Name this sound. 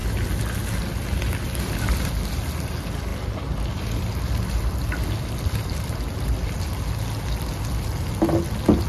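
frying food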